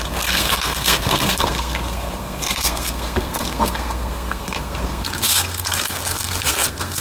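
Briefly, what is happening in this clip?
Dry sheets of roasted seaweed (gim) crinkling and crackling as they are pressed and rolled around gimbap filling, in irregular bunches of sharp crackles.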